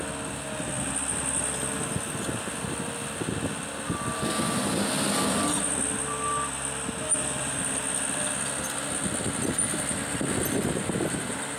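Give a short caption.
Caterpillar 247 compact track loader running and moving over packed dirt: its diesel engine works with a steady high whine over a constant rattle.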